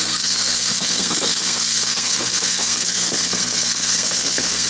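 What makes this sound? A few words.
brass trommel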